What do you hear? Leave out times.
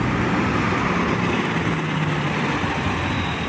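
Road traffic noise with wind rushing on the microphone, a steady noisy rush with no horn in it.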